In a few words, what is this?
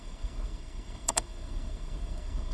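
computer mouse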